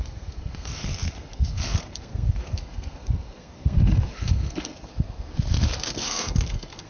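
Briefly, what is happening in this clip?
Via ferrata climbing gear and movement: metal lanyard carabiners clicking and scraping along the steel safety cable, with boots and hands scuffing on rock. Irregular low bumps on the microphone from the climber's movement run throughout.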